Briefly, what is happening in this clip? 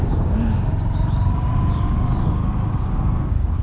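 Steady low rumble of a moving vehicle, engine and road noise together with wind buffeting the microphone.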